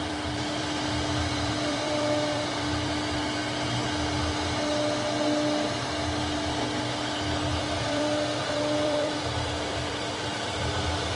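CNC router spindle running with a steady whine as its bit carves a rosette pattern into a wooden door panel, with the hiss of the cutter in the wood.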